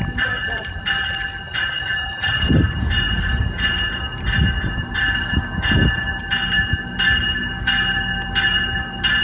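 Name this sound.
train bell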